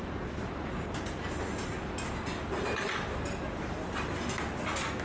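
Steady kitchen background noise. A few short clatters of plates and utensils on a stainless steel counter stand out over it, the loudest about two and a half seconds in.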